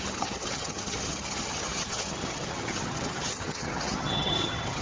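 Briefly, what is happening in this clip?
Ginger-garlic paste cooking in a little oil thinned with water, sizzling steadily in the pan with a few faint crackles.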